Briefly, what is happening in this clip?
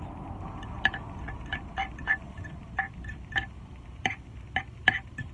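A utensil clinking against a bowl again and again as noodles are stirred to mix in the seasoning.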